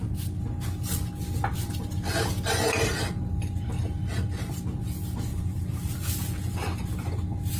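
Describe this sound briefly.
Metal parts handled by hand on a shop press bed: a differential case and speedo ring gear scraping and clinking against the steel press plates.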